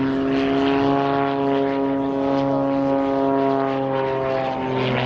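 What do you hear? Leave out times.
Extra 330 SC aerobatic race plane's piston engine and propeller running at high power during aerobatics.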